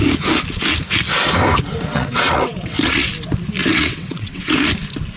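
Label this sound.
cabbage cutting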